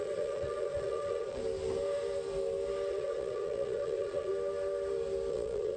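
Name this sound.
steam whistle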